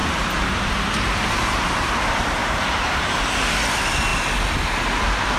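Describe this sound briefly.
City street traffic: cars driving past on the road, a steady mix of engine and tyre noise with a low rumble.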